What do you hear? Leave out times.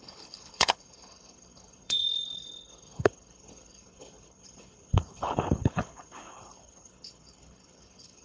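Steady high-pitched chirring of insects such as crickets.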